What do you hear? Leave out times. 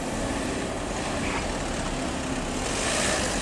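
Street traffic with car engines running and vehicles driving past.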